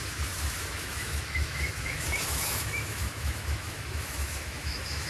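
Small birds chirping outdoors. A quick run of about eight short chirps comes about one and a half seconds in, with faint high peeps near the start and near the end. Under it runs a steady low rumble on the microphone, and there is a brief rustle about two and a half seconds in.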